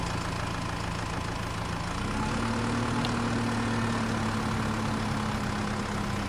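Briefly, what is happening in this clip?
Engine idling steadily.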